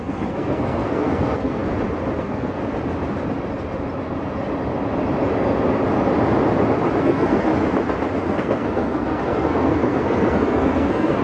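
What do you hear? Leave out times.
Oil train tank cars rolling past at track side.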